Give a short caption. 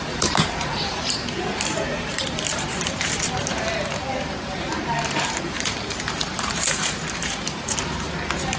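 Paper wrapping on a small bouquet crinkling and rustling as it is pressed and adjusted by hand.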